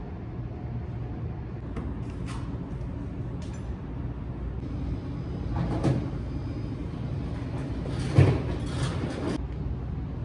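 Indoor café ambience: a steady low hum with a few short knocks and rustles, the loudest about two-thirds of the way through.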